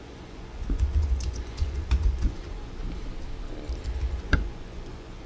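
Computer keyboard typing: faint, scattered keystrokes as a word is typed, then backspaced to fix a misspelling.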